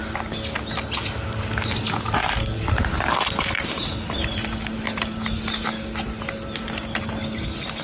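Stray cats eating: faint, scattered crunching and crinkling, with a few short high chirps.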